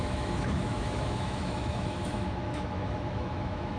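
Steady hum and rumble inside a Sydney Trains Tangara carriage, with a faint steady tone over it and a single sharp knock just under a second in.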